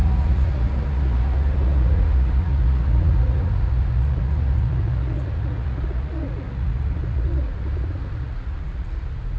Brussels, Rue Arthur Diderich, pigeons
Saint-Gilles, Belgium